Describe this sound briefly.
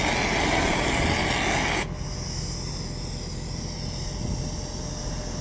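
Hofmann road-marking machine's engine running steadily.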